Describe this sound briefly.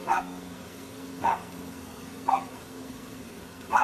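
Honeybee swarm humming steadily as the bees are shaken into a hive box, with a dog barking over it.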